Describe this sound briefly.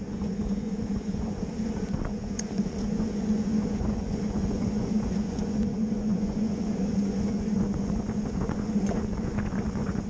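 Wind rushing over the microphone of a camera riding at race speed on a road bicycle, mixed with tyre and road noise and a steady low hum.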